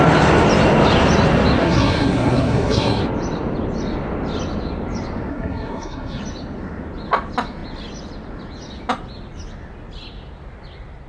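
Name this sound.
rooster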